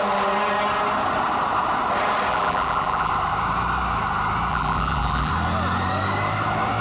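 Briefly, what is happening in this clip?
A fire engine's siren wails as the pumper drives off on a call.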